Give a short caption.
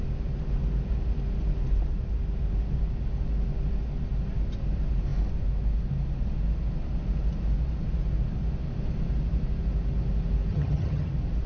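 Cabin noise inside an Airbus A321-231 airliner taxiing: a steady low rumble with a constant hum, from its IAE V2500 engines at low power.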